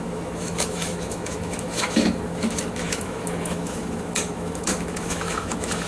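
Light clicks and taps of fingers and fingernails handling the plastic meter housing and old vellum paper behind a vintage receiver's meters, the sharpest click about one and a half seconds in and two more near the middle, over a faint steady hum.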